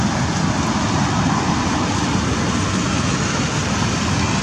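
Steady low rumbling background noise with no distinct events or animal calls.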